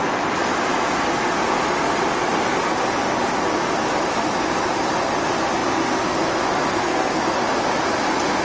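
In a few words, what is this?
blower fan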